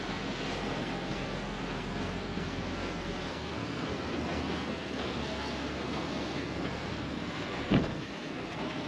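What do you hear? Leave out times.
Wooden motorboat moving along a canal: water rushing past the hull and wind buffeting the microphone over a steady engine hum.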